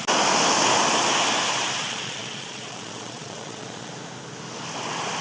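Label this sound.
waves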